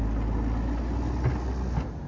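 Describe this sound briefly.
JCB ecoXcellence backhoe loader's diesel engine working under load.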